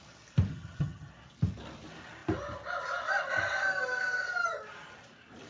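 A rooster crows once, one long call of about two seconds, a little before the middle, falling at its end. A few short dull thumps come before and under it.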